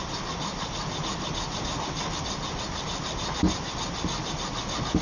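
Hacksaw blade sawing back and forth through an old, brittle nylon bushing in the mounting eye of an outboard's power trim and tilt unit, in steady repeated strokes. The bushing is being cut so that it can collapse and be pushed out. A single sharp knock comes nearly three and a half seconds in.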